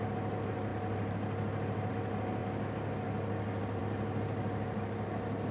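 Metal-Fach T659 feed mixer-wagon running at steady speed, churning and chopping hay in its tub: a steady machine drone with a constant hum that does not change.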